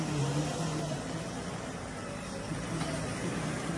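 Diesel engine of a JCB 3DX backhoe loader running while its front bucket digs into a heap of soil.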